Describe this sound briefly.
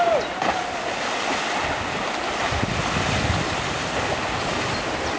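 Steady wind noise on the microphone over a wash of water as a wakeboarder is towed across a lake.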